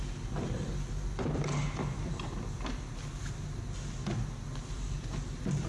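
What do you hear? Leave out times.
Steady low hum of a garage bay's ventilation, with a handful of short knocks and clatters as hatch parts and tools are handled on a plastic kayak hull.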